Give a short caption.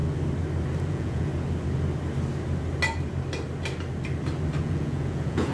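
Steady machine hum of a shop motor running, with a few metallic clanks as steel automatic-transmission parts such as a clutch drum are handled and set down on a steel grate.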